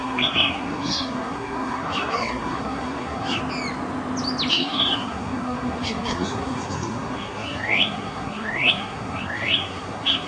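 Small birds chirping and whistling in short calls, with a run of sharply rising calls near the end, over a steady low background hum.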